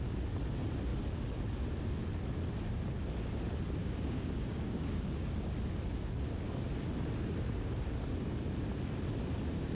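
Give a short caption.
Cessna 172's four-cylinder engine and propeller running steadily in flight on final approach, under a loud, even rush of airflow buffeting an outside-mounted camera microphone.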